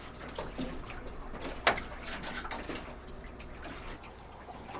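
Small waves lapping and splashing against the hull of an aluminum jon boat, with a steady low rumble underneath and one sharp knock about two seconds in.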